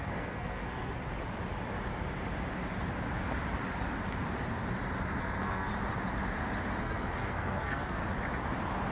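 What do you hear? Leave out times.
Steady outdoor background noise: a low rumble of wind on a handheld phone's microphone, mixed with distant road traffic.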